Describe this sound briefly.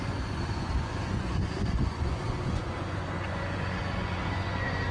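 Caterpillar motor grader's diesel engine running steadily as the grader works the street surface.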